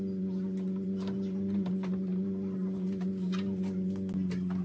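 Light, scattered clicks from a DeWalt DWE7485 table saw's blade height and tilt handwheel being cranked, turning smoothly. Underneath is a steady low hum of several held tones.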